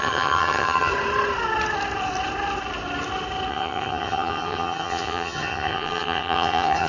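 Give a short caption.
Whine of an RC crawler's Hobbywing Fusion 1800kv brushless motor and drivetrain as it creeps along.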